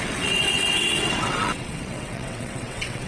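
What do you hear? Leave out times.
Steady road traffic noise.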